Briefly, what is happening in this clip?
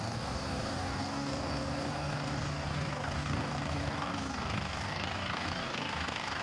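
Mahindra tractor diesel engines running.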